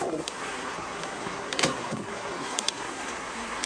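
Roush Stage 1 Mustang's turbocharged 2.3-litre EcoBoost four-cylinder idling steadily through its Roush exhaust, with a few light clicks over it.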